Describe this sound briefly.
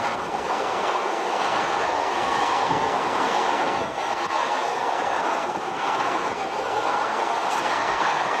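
LMS Black 5 two-cylinder steam locomotive and its train passing.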